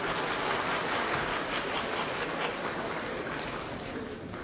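Opera-house audience applauding at the end of an aria, a dense clapping that starts to die away near the end. It is heard through an old band-limited broadcast recording.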